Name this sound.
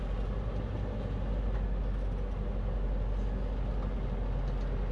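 truck engine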